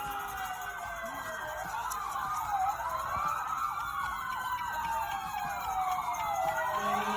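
Several emergency-vehicle sirens wailing at once, their slow rising and falling pitches overlapping and crossing each other.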